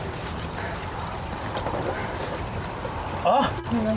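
Steady rush of a small stream running beneath a granite boulder. About three and a half seconds in, one short, loud vocal shout rising in pitch, the climber's effort cry on the opening move.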